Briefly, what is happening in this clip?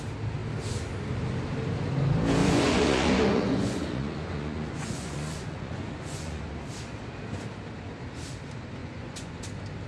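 A low vehicle-engine rumble that gradually fades.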